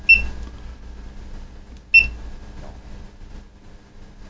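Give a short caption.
FNIRSI LC1020E LCR meter beeping as its front-panel buttons are pressed: four short, high-pitched beeps, unevenly spaced, one for each key press.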